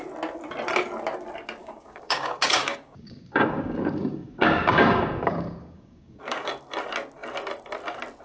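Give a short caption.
Plastic ball rolling and rattling down the chutes and tubes of a plastic building-block marble run, with irregular clattering knocks against the track.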